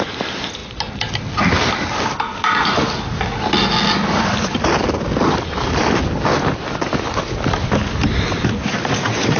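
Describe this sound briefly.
Horse-drawn sled moving over icy, crusted snow behind a team of draft horses: the runners scrape and grind, and trace chains and harness rattle and knock throughout.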